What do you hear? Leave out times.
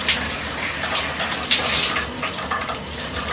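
Shower running, its spray falling onto a person's head and hair: a steady hiss of water with a few louder splashes.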